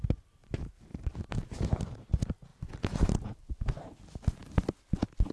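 Irregular taps and knocks, a few each second, with light rustling between them: handling noise from fingers tapping and holding a tablet close to its microphone.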